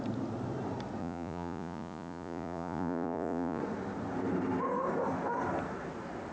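Boeing 737-800 jet airliner with CFM56-7B engines passing overhead on approach, a steady low rumble. A dog barks a few times, around the middle and near the end.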